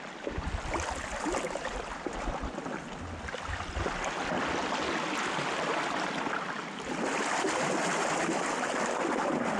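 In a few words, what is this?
sea waves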